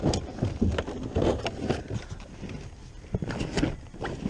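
Irregular knocks, bumps and rustling as a person clambers across a carpeted boat deck and reaches for a landing net.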